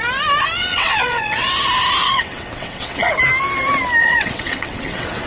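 A domestic animal giving two drawn-out, wavering high-pitched whining calls: a long one of about two and a half seconds, then a shorter one about a second later.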